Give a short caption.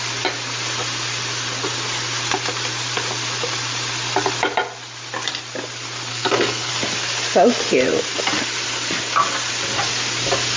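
Asparagus sizzling on an electric griddle.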